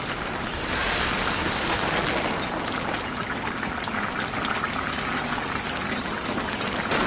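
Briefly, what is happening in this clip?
Watery jackfruit and potato curry bubbling steadily as it boils in a metal pan, to cook the jackfruit through and reduce the water. It swells a few times as a metal spatula stirs it.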